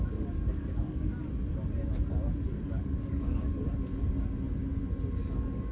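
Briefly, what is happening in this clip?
Steady low rumble and hum inside the cabin of an Airbus A350-1000 as it taxis toward the runway, its Rolls-Royce Trent XWB engines at low thrust.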